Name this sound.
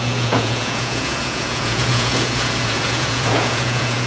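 printing press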